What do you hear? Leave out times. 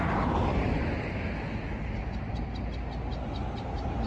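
Road traffic: vehicles pass with tyre and engine noise.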